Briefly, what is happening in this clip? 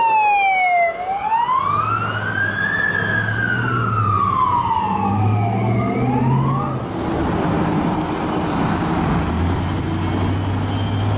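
Emergency vehicle sirens passing.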